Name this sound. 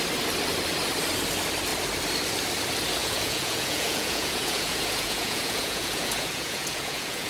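rain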